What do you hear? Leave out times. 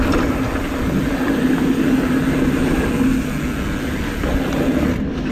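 Mountain bike riding along a dirt singletrack trail: a steady rushing of tyres on dirt and the bike's rattle, with scattered knocks as it runs over bumps.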